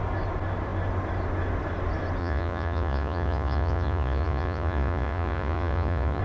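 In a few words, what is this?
diesel locomotive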